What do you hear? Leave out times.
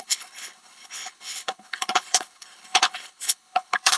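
Small stained wooden drawer parts being handled on a newspaper-covered workbench: scattered clicks, knocks and scrapes, with newspaper rustling.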